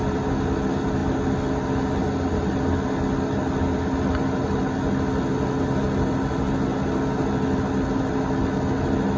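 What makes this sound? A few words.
heater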